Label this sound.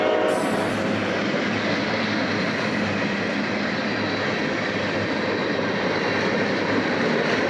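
train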